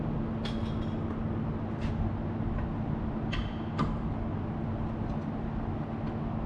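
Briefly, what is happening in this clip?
Handheld plasma cutter cutting through the rusted steel frame around the old skid-plate bolts: a loud, steady hiss with a constant hum underneath and occasional sharp crackles.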